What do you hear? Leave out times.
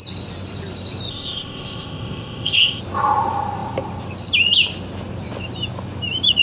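Songbirds singing in repeated bouts of high chirps and trills, several overlapping at times, with short quiet gaps between phrases.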